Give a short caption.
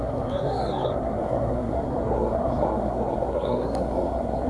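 Bald eaglet chicks peeping.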